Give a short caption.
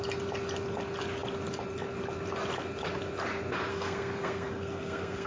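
Cat lapping water from a glass measuring cup.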